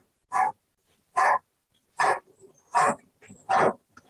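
A dog barking five times, short sharp barks a little under a second apart.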